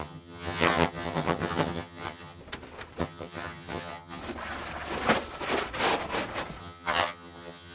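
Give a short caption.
Rustling, scraping and scattered knocks of a fabric backpack with a folded inflatable kayak inside being handled, pushed into and stood on end.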